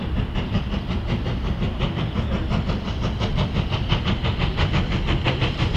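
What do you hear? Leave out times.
Steam locomotive working a train toward the listener, its exhaust beating in a rapid, even rhythm with steam hiss, growing steadily louder as it approaches.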